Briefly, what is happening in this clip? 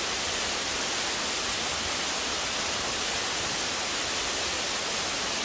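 Waterfall pouring down a rock chute into a plunge pool: a steady, unbroken rush of falling water.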